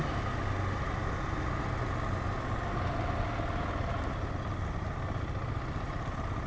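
Dirt bike engine running steadily at cruising pace on a gravel track, under a constant rush of wind and tyre noise.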